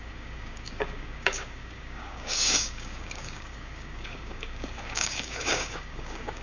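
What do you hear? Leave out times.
Close-up eating sounds.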